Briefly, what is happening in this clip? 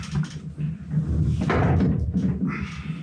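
Car being pushed by hand as its front tyre climbs onto a wooden board.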